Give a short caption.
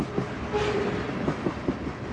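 Coal train's gondola cars rolling past: steel wheels on the rails making a continuous clatter, thick with rapid, irregular sharp clicks.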